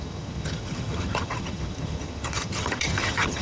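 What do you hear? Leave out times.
Gingher scissors cutting through a sheet of faux leather: faint snipping and rasping of the blades through the material, with a few sharper clicks standing out.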